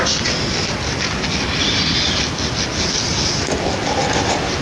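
Toothbrush scrubbing teeth: soft, irregular, scratchy rubbing strokes.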